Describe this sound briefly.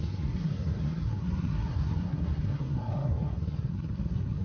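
Engine and road noise of a moving passenger vehicle heard from inside: a loud, steady low rumble.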